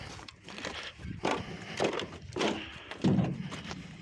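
Footsteps of a person walking on a path of gravel and earth, four steps about half a second apart.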